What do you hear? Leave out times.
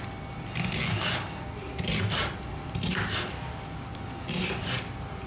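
Kitchen knife chopping yellow bell pepper on a wooden cutting board.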